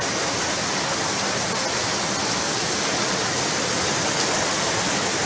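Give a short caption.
Heavy rain pouring down in a steady, even hiss.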